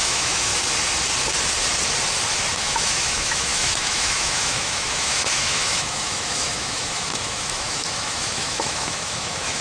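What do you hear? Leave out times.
Diced bacon sizzling in a frying pan over a campfire.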